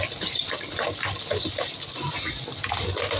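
A bare hand squelching through thick cake batter in a stainless steel bowl, making a stream of irregular wet squishes and clicks.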